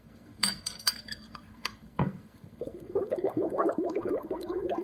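A few sharp glass clinks, then from about three seconds in a rapid run of rising gurgles as air bubbles out of a glass beer bottle being pushed down under the cleaning solution and filling.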